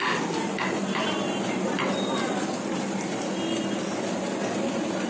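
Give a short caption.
A few sharp clinks of a hand against a small ceramic bowl as luchi is torn into egg curry.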